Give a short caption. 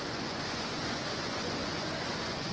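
Steady rushing of water, even and unbroken, with faint indistinct voices of people around.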